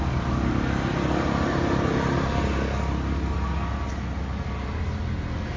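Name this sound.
engine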